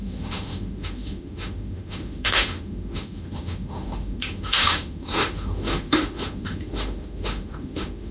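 Close-miked chewing with small crunches, and crisp roasted papad snapping: two loud sharp cracks, the first about two and a half seconds in and the second two seconds later.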